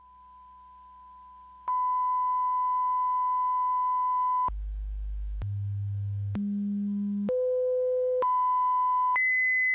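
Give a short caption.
Audio line-up test tones.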